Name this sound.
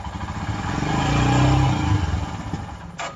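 motorcycle engine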